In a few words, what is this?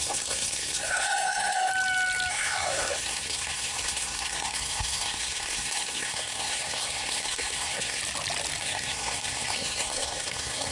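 running water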